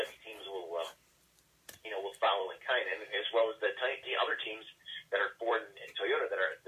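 Speech only: a man talking over a telephone line, the voice thin and narrow, with a short pause about a second in.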